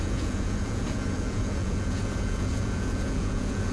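Steady low hum of running commercial kitchen equipment, with a faint steady high tone over it and a short click right at the start.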